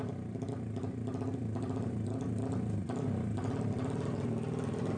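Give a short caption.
200cc Honda drag bike's single-cylinder four-stroke engine through an open racing exhaust, revved up and down over and over in quick throttle blips.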